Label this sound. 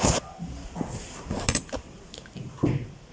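makeup bag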